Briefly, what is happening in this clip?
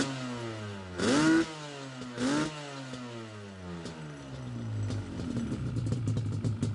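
Yamaha Banshee 350's twin-cylinder two-stroke engine idling and revved in about nine sharp throttle blips, each falling quickly back to idle.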